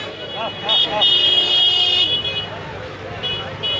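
Crowded street market: voices shouting over traffic noise, with a high-pitched vehicle horn sounding in several toots, the longest held about a second near the middle.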